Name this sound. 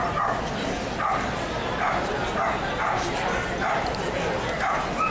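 dog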